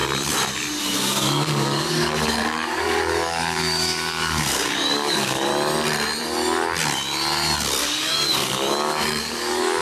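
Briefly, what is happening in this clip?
Align T-Rex 600E electric radio-controlled helicopter flying: a steady rotor drone that slowly rises and falls in pitch.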